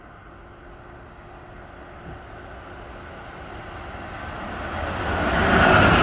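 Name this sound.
passenger train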